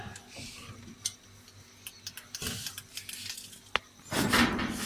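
Handling noises at an open refrigerator: scattered clicks and light knocks, a sharp click about three and a half seconds in, then a louder scraping rustle about four and a half seconds in.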